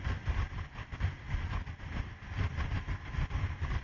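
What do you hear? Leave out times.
Rushing wind and water noise from a small outboard-powered fishing boat running at speed, heard from the bow, buffeting and uneven with a faint steady hum.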